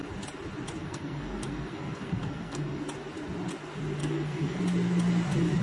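Computer mouse clicking: faint, sharp ticks about twice a second, a little irregular. Under them is a low background hum that grows a little stronger in the second half.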